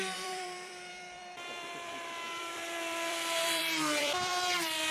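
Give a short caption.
Brushless electric motor (Brotherhobby Avenger 2808, 1500 kV) spinning an 8-inch propeller on an RC plane in flight: a buzzing whine whose pitch glides down in steps.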